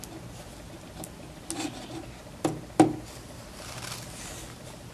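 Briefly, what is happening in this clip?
Paintbrush strokes rubbing varnish onto a painted soap dispenser bottle, broken by a few short knocks as the bottle is turned and handled against the table.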